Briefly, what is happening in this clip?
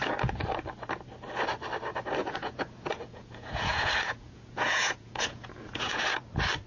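Fingers handling a clip-on camera lens right against the microphone: rubbing and scraping against the lens and body.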